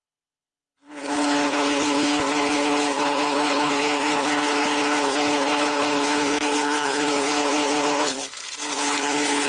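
A wasp buzzing in flight close by, in a steady, slightly wavering drone. It starts about half a second in and drops away briefly near the end before picking up again.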